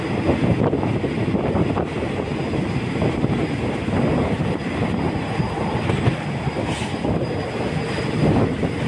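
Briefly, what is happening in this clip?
Passenger train running, heard from on board through an open window: a steady rumble of wheels on the rails with a few sharp clacks.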